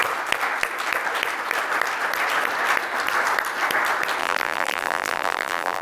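Audience applauding, with one pair of hands close by clapping loud and distinct about three times a second over the rest. The applause dies away near the end.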